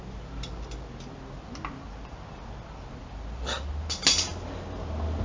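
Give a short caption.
Sparse metallic clicks and clinks of a hand tool working a retainer on a truck's rear drum brake assembly.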